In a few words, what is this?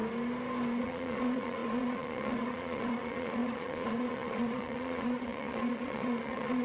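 blender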